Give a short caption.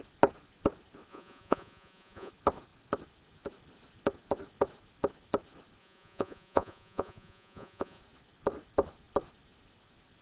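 Marker pen tapping and knocking on an interactive whiteboard surface while letters are written.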